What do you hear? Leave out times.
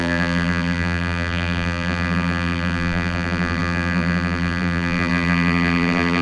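Trail bike engine running while being ridden.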